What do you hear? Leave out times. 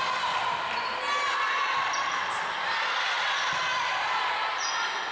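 Volleyball match noise in a gymnasium: a continuous din of players' and spectators' shouting and calling, with the ball being hit and sneakers squeaking on the hardwood floor, echoing in the hall.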